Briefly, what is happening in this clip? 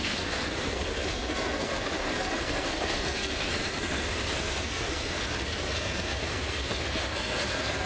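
Mixed freight train of tank cars and open gondolas rolling past: a steady rumble of steel wheels on the rails that holds even throughout.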